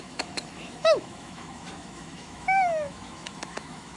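Small chihuahua-type dog whining twice: a short high whimper that falls away about a second in, then a longer falling whine near the end. Faint clicks in between, with lips against the dog's fur.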